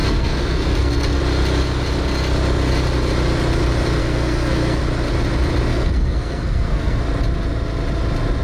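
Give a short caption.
A vehicle engine running steadily while driving along.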